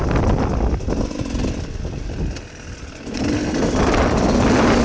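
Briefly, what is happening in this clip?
Dirt bike engine revving hard and easing off again and again as it is ridden, its pitch rising and falling.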